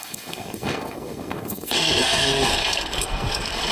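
Sand and pebbles shaken in a metal beach sand scoop, rattling and hissing. About halfway through, it gets suddenly louder, with short metal detector tones that step in pitch.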